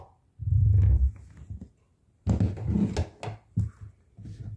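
Scattered plastic clicks and a few dull thumps from a small portable washing machine with its drum at rest, as the lid is opened and a hand reaches in among the wet laundry for a plastic cup and detergent cap.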